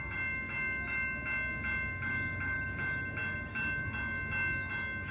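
Level-crossing warning bell ringing, loud and steady at about three strikes a second, over the low rumble of a train passing over the crossing.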